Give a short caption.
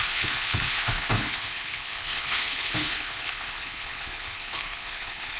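Thin slices of beef sizzling in a hot cast-iron pan, with a metal spatula scraping and knocking against the pan as the meat is gathered and turned.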